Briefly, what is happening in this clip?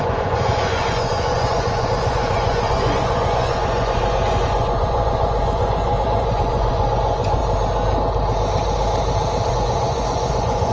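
Electric motors and gearboxes of a Huina 580 RC excavator whining in a steady drone as it digs and swings, the pitch shifting slightly now and then.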